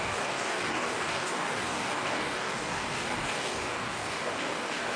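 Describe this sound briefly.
Steady heavy rain falling, with a few single drop ticks standing out now and then.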